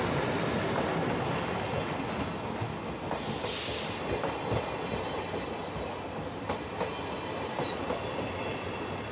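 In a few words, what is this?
steam train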